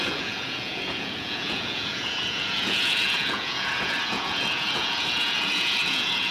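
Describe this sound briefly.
Locomotives at a railway station.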